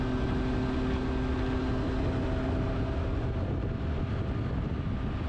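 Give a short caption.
Yamaha Tracer 9 GT+'s inline three-cylinder engine cruising at steady highway speed, a constant drone under heavy wind rush.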